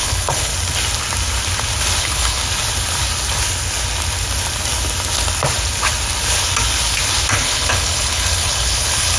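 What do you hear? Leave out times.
Mixed vegetables (broccoli, cabbage, carrot, peppers) sizzling steadily as they sauté in a frying pan.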